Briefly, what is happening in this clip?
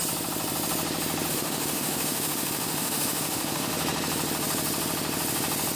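Engine-driven circular sawmill bench running steadily, the blade ripping small mahogany logs and boards at intervals, which adds a high hiss over the engine drone.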